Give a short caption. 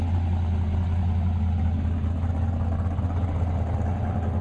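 Chevrolet Chevelle SS V8 engine running with a loud, steady low rumble as the car drives off.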